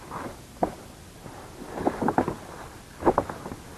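A handful of light knocks and rattles of wooden battens being handled during roof work, bunched in quick groups about two and three seconds in.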